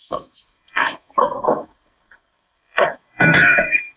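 Kitchen utensil clinking and knocking against a cooking pot as diced potatoes are tossed with spices, in several short separate strikes with silence between. Near the end one clink rings briefly.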